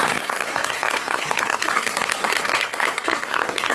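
Audience applauding: dense, irregular clapping from many hands.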